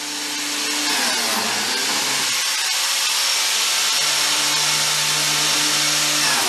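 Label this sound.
biscuit joiner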